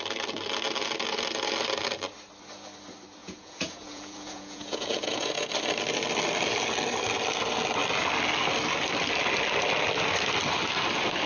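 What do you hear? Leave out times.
Model trains running on layout track, a continuous fast mechanical rattle of small motors and wheels.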